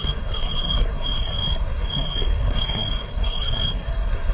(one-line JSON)
{"title": "Mediapark, Köln - trains and tree crickets", "date": "2019-07-30 21:45:00", "description": "(Tascam iXJ2 / iphone / Primo EM172)", "latitude": "50.95", "longitude": "6.94", "altitude": "51", "timezone": "Europe/Berlin"}